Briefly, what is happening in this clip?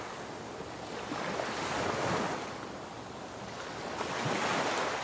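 Small waves breaking and washing up a sandy beach.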